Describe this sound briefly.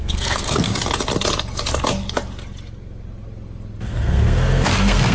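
A car tyre rolling slowly over objects and crushing them: brittle plastic cracking and snapping in quick clusters.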